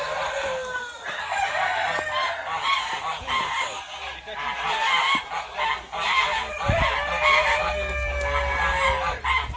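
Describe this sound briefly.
Domestic grey geese honking over and over in loud bouts, with chickens clucking among them.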